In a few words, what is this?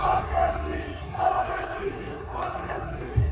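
crowd chant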